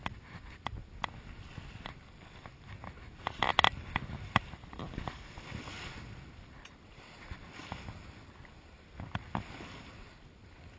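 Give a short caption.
Water sloshing and splashing against a sailing boat's hull as it moves through choppy water, with irregular sharp splashes and knocks, louder in clusters several times.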